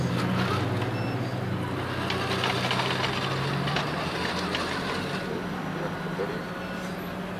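Low, steady engine drone from a Tamiya 1/14 RC truck's simulated diesel sound unit, with a quick rev up and down right at the start, then running evenly and easing off a little in the second half. Light clicks and taps come through now and then.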